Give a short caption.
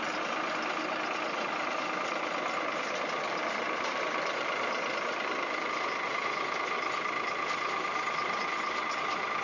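Tractor engine and a Kartar straw baler running steadily together while working through paddy straw, a continuous mechanical din with a constant high hum.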